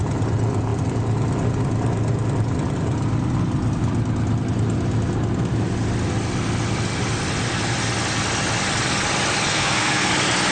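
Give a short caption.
P-51D Mustang's Packard V-1650 Merlin V-12 running steadily, heard from inside the cockpit with wind noise.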